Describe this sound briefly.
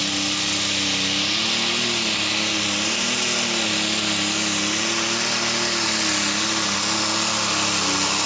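Pro Stock pulling tractor's turbocharged diesel engine, Minneapolis-Moline bodied, held at high revs with a turbo whine that slowly rises.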